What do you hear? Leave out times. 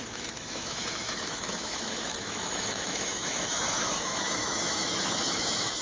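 Twelve HO scale Union Pacific model diesel locomotives running past on the track, a steady whirr of motors and wheels on rail.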